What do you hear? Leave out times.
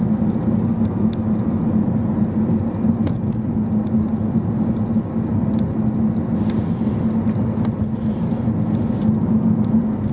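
Steady rumble of a car being driven: engine and tyre noise with a constant low drone, and a few faint ticks.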